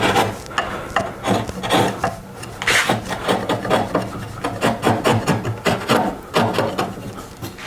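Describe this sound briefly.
Wide bench chisel paring the rounded edges of a wooden tenon by hand: a run of short, irregular scraping strokes as shavings come off the wood.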